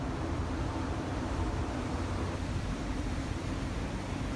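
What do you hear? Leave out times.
Steady rushing noise of wind and the churning wake behind the moving cruise ship Zaandam, over a low steady hum from the ship.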